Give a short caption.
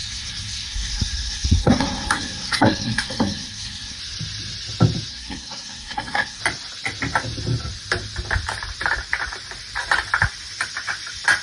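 A string of irregular light clicks, taps and knocks, like gear being handled close to the microphone.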